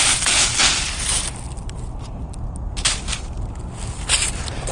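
Footsteps crunching through dry fallen leaves: a quick run of crisp crunches in the first second and a half, then quieter, with a few scattered crackles and another soft crunch or two near the end.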